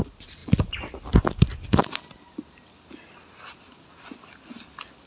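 A few sharp knocks and scuffs in the first two seconds, the loudest about one and a half seconds in, as rubber boots shift on a boulder. About two seconds in, an insect's steady high buzz starts suddenly and holds.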